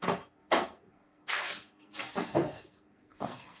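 Handling noises: two short knocks, then a few bursts of rustling and scraping, like things being moved about and a cupboard or door being worked.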